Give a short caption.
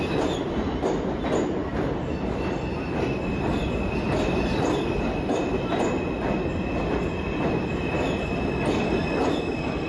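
R160 subway train pulling into the station: steel wheels clack over rail joints under a steady rumble, with a high, steady squeal.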